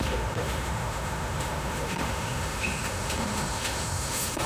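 A tennis ball struck by racquets and bouncing on a hard court during a doubles rally: sharp pops, with one loud hit about two seconds in and two quick pops close together near the end, and fainter knocks at the start.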